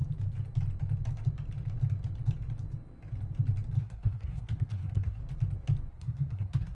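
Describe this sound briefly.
Fast typing on a computer keyboard.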